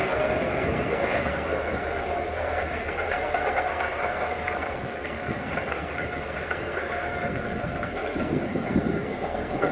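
CFR class 64 'Jimmy' diesel locomotive running as it hauls a passenger train away, a steady engine rumble mixed with wheel and rail noise.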